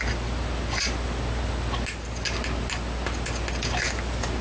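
Small irregular clicks and ticks from the plastic and metal parts of a Shimano Sustain 3000 FG spinning reel as they are handled and fitted back together, over a low steady hum.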